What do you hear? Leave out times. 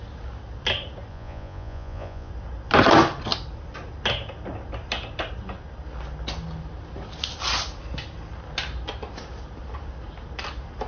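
Scattered metallic clicks and knocks of tools and engine parts being handled on a workbench.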